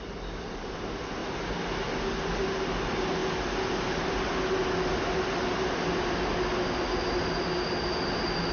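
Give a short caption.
A Seoul Metro Line 2 old 2000-series electric train pulling into the station and slowing.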